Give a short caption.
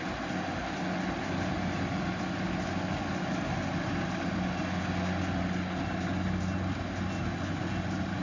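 Kubota DC-70 combine harvester's diesel engine running steadily under load while it cuts and threshes rice, a constant engine hum with the clatter of the cutting and threshing machinery over it.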